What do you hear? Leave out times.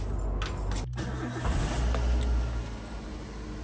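Small car being started with the ignition key: clicks and knocks as someone settles into the seat, with two short high beeps early on.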